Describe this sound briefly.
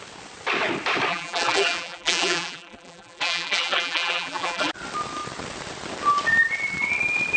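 Laminate floor planks scraping and sliding against each other as they are pushed into place, in short rasps.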